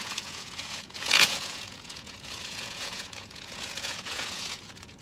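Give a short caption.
Clear plastic bag crinkling and rustling as a pair of leather boxing bag mitts is worked out of it.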